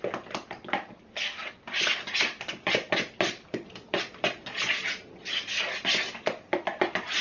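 A spoon stirring a thick ricotta cheese filling in a mixing bowl: repeated scraping strokes against the bowl, about one a second, with small clicks in between.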